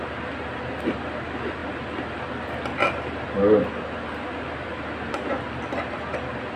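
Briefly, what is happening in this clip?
Sparse, faint clicks and crunches of someone eating rice with crunchy tortilla chips from a spoon, over a steady background hiss.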